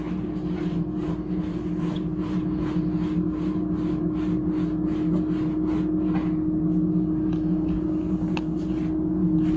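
Air fryer running while it cooks, its fan giving a steady hum, with a few faint clicks over it.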